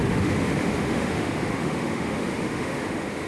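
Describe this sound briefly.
Ocean surf breaking on a sandy beach.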